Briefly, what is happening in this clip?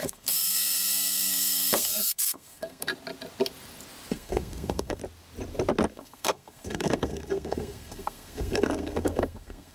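Cordless drill boring holes through a steel engine-mounting plate. It runs in three steady whining stretches.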